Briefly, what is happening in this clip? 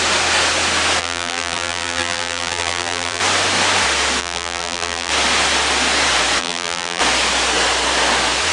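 Waterfall: a steady, even rush of falling water crashing down, with no pauses.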